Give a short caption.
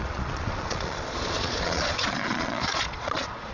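Skateboard wheels rolling over a concrete drainage channel.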